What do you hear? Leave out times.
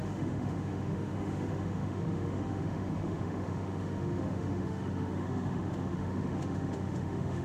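Car driving at highway speed, heard from inside the cabin: a steady drone of engine and tyre noise.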